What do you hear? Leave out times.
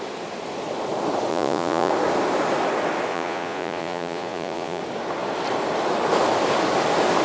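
Small waves breaking and washing up a sandy beach. The surf rises and falls in long, slow swells.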